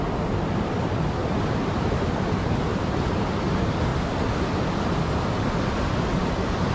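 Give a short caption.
Whitewater rapids on a steep, fast creek heard from a kayak running them: a loud, steady rush of churning water splashing close around the boat and paddle.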